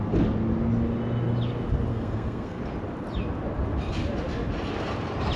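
Outdoor yard ambience with a low, steady vehicle engine hum that fades after about two seconds, and a few faint high chirps over a general background hiss.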